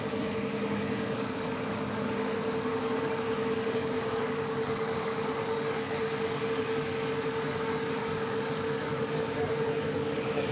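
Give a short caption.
Jet airliner turbines running steadily: a constant rushing noise with a steady mid-pitched hum through it, unchanging throughout.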